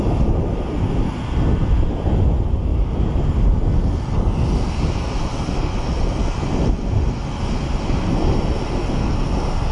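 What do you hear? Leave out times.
Wind buffeting the microphone: a loud, unsteady, low rushing noise with no clear pitch or rhythm.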